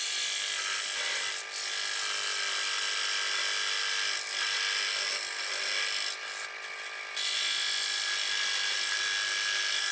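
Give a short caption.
Electric scroll saw running and cutting through a blank plastic CD, its fine reciprocating blade chattering steadily. The level rises and falls several times as the disc is fed into the blade.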